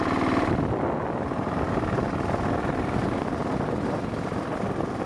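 Kawasaki KLR's single-cylinder engine running steadily as the motorcycle rides along, with wind buffeting the microphone.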